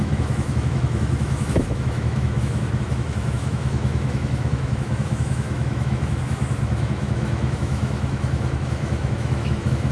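Chinese lion dance drum beaten in a fast, continuous roll, with cymbals clashing along with it.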